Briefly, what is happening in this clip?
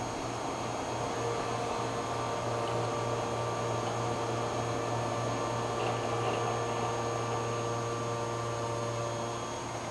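Haas Mini Mill 2 CNC vertical mill cutting on an adaptive-clearing toolpath with a 3/8-inch Imco M223 Streaker end mill: a steady whine of several tones from the spindle and cutter over the hiss of flood coolant.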